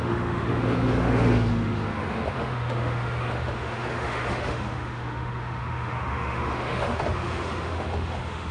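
Road traffic: a steady hum of cars, with one vehicle's engine passing close by. Its tone swells to the loudest point about a second in, then falls away.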